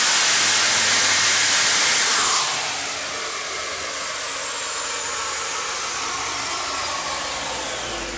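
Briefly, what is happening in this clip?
Twin-turbo Hemi V8 Dodge Challenger running hard on a chassis dyno, its rear wheel driving the rollers.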